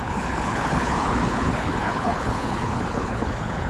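Steady street traffic noise: cars on the road making a continuous rumble and hiss, with no distinct events.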